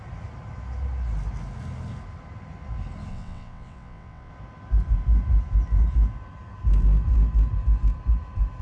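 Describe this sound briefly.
Four 18-inch subwoofers driven by a Crescendo 6K amplifier play a 49 Hz bass tone. It comes first in short, stuttering pulses.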